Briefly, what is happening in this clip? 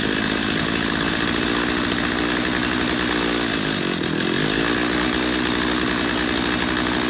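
Stihl two-stroke chainsaw engine running at a fast, steady idle while its carburetor's low-speed screw is turned.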